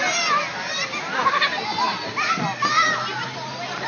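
Many young children playing together: overlapping high-pitched shouts, squeals and chatter.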